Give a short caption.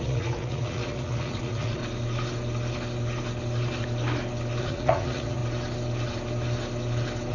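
Electrolux Essential Care LES11 11 kg top-loading washing machine running with its tub turning.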